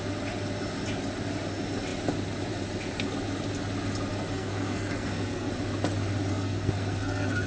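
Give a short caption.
Steady low hum of a running kitchen appliance, with a few light clinks and scrapes of a spoon against a metal mesh strainer.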